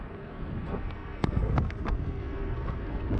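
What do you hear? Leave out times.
Road traffic heard from a bicycle.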